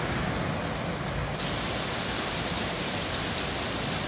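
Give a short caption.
Heavy rain falling steadily in a thunderstorm.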